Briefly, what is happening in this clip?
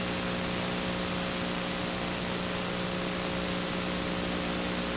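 Steady electrical mains hum with an even hiss, unchanging throughout, with no crowd or field sound: the audio track carries only hum in the recording chain.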